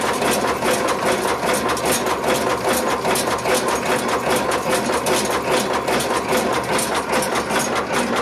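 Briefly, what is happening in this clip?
IPM 2000 closed-type steel buckle machine running steadily at production speed, its tooling forming steel strapping buckles. The sound is a rapid, even train of metallic clicks over a steady machine hum.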